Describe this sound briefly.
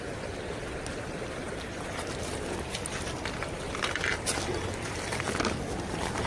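Steady rush of the flowing river.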